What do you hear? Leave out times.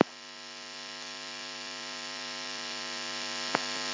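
Steady electrical mains hum with a buzzing edge.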